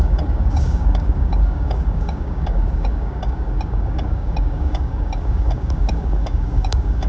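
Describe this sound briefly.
Wind buffeting the microphone in a loud, uneven low rumble.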